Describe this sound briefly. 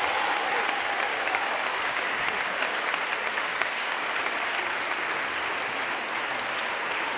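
A large audience of children and adults applauding steadily.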